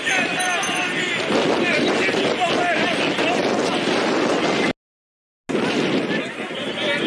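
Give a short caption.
A crowd of many voices shouting and talking over one another.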